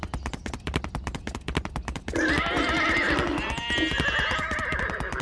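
A fast clatter of sharp clicks, joined about two seconds in by a horse whinnying, a long call that wavers and trills in the middle.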